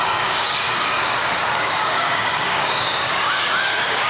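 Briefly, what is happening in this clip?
Din of a large indoor volleyball tournament hall: a steady wash of crowd noise from many courts, with sneakers squeaking on the court and scattered ball hits.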